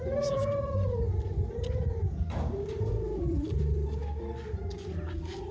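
A long, wavering howl-like call, held for several seconds and breaking briefly about two seconds in.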